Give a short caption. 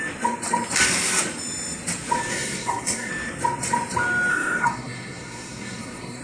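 Jinka A491 contour cutting plotter running as it draws a printed sheet in. Its motors give short, high, steady-pitched whines again and again.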